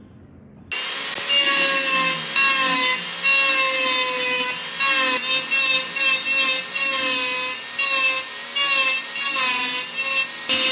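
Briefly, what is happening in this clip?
DEKO handheld rotary tool with a small bit grinding into the wooden body, its motor whine dipping in pitch each time the bit bites into the wood.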